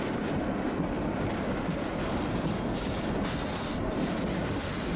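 Hurricane-force wind blowing steadily with driving rain, buffeting the microphone; the hiss grows brighter about three seconds in.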